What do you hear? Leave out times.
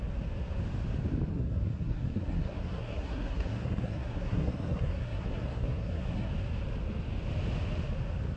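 Airflow buffeting a wing-mounted camera's microphone during hang glider flight: a steady low rush of wind noise with a faint steady tone running through it.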